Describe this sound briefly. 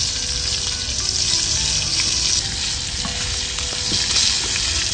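Cabbage rolls frying in oil in a wide metal pan over a wood fire, sizzling steadily, with the odd click and scrape of a slotted spatula turning them.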